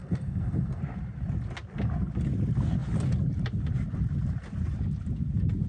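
Wind buffeting the microphone in a dense low rumble, with water splashing against the boat's side as a hooked billfish thrashes alongside and is grabbed by hand, and scattered sharp knocks and splashes.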